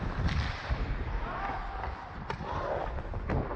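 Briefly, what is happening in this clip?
Ice hockey skates scraping and gliding on rink ice, with a few sharp clacks of a stick blade handling the puck.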